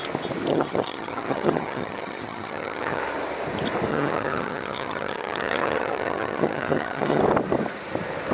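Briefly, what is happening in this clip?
Engine drone of a firefighting aircraft flying over: a steady hum of several tones, with irregular short bumps on top.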